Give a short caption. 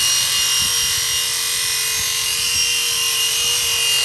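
Small electric RC helicopter (XK K123) hovering: a steady high motor whine with the whoosh of its main and tail rotors, the pitch wavering slightly as it holds position. It is running on a repaired K110S receiver whose tail-motor power FETs had burnt out, and the owner finds it flies spot-on.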